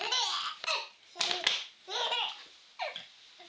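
Baby laughing in short bursts, taking turns with the sharp crinkling crackle of a plastic Coke bottle being squeezed.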